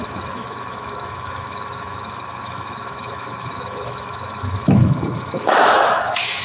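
Cricket bowling machine humming steadily. About two-thirds of the way in comes a heavy thump, then a loud rushing rattle with a sharp crack in it that fades over about a second.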